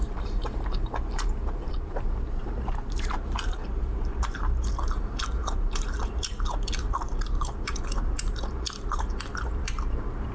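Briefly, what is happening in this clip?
Close-miked chewing and biting of raw arctic surf clam sashimi: a continuous run of wet, crisp clicks and crackles from the firm clam flesh, over a steady low hum.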